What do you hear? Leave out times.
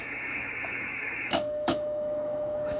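Shortwave band noise hissing from an Icom IC-7300 receiver through its external speaker, broken by a few sharp clicks as buttons on the LDG AT-1000 Pro II antenna tuner are pressed to change antennas.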